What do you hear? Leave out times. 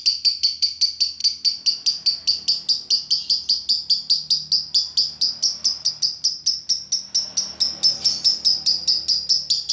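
Lovebird ngekek: a few short chirps.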